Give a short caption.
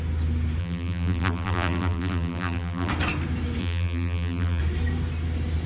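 JCB crawler excavator's diesel engine running steadily under hydraulic load, its tone shifting as the arm and boom move.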